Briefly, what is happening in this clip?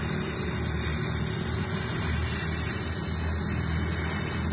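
Helicopter running on the ground, its turbine engine and rotor turning at a steady, loud pitch.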